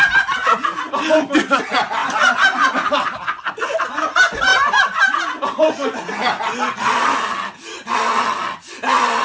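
A man laughing hard in quick, pulsing bursts. In the last few seconds it gives way to rougher, breathy strained vocal noises.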